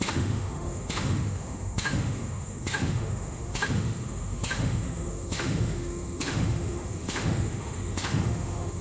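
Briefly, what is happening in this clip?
Popcorn-bag aluminium foil mounting machine running.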